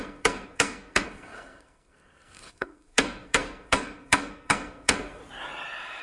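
Hammer blows driving a steel pry tool into the RTV-sealed joint of a 1914 Studebaker SC-4's rear axle hub, each strike ringing briefly. They come in two runs of about three a second: five at the start, then about seven more after a pause, with one last blow near the end. The joint is stuck fast on old RTV sealant.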